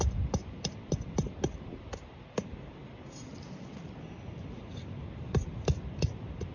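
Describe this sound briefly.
A metal utensil clinking against frying pans over a fire.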